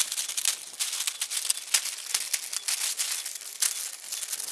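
Plastic sheeting crinkling and rustling as it is pulled off and handled, an irregular run of sharp crackles.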